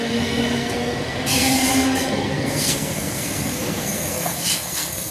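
South Western Railway third-rail electric multiple unit running close past and pulling away: a loud rumble of wheels on rail with a low motor hum that rises a little in pitch, bursts of high hiss about one and a half and two and a half seconds in and again near the end, and the sound slowly falling away as the train recedes.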